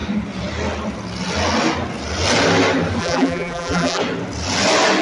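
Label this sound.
monster truck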